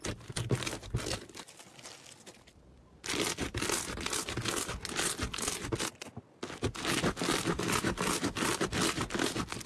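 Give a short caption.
Hands squeezing and kneading slime. For most of the stretch, bead-filled crunchy slime gives dense, continuous crackling. After a sudden drop, clear slime pressed by the fingers gives sparser clicks and pops.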